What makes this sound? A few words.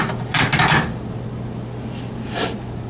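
clatter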